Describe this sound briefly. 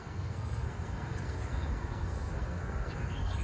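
Morning field ambience: a steady low rumble.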